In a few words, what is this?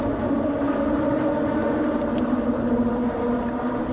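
road traffic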